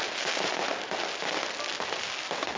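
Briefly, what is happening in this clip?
Professional fireworks display: a dense, continuous string of rapid pops, bangs and crackling from aerial shells and ground-level crackle effects, swelling and easing in waves.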